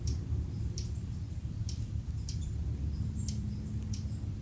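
Short, high chirps of small birds at irregular intervals over a low, steady outdoor rumble.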